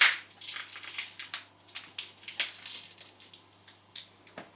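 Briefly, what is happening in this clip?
Raw carrots crunching and snapping under a stiletto heel and sole.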